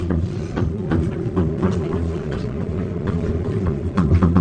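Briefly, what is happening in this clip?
Chalk writing on a chalkboard: irregular light taps and short scratches as letters are written, over a steady low room hum.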